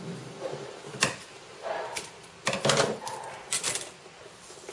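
Several sharp clicks and taps as a taped laptop screen bezel is handled and shifted across a work mat, the loudest a few at a time near the middle.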